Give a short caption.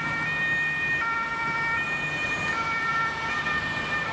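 German two-tone emergency sirens (Martinshorn) on ambulances sounding, each stepping back and forth between a high and a low note. Several sirens overlap out of step at different pitches, over road traffic and a running engine.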